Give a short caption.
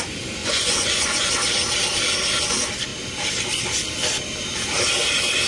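High-speed rotary tool scrubbing an aluminum cylinder head of a 5.3 V8, a steady whine over harsh abrasive noise.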